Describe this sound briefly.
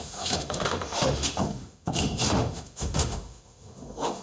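Irregular rubbing, knocks and short creaks of a plastic louver panel being handled and pushed into place against the car.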